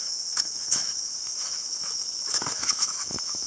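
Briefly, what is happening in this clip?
Steady, high-pitched drone of a chorus of summer insects, with irregular rustles, scrapes and clicks of a gloved hand digging through leaf litter and soil for earthworms.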